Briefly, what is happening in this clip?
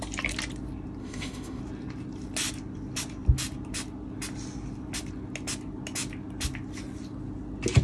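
Irregular small clicks and taps from tools and phone parts being handled on a workbench during a phone repair.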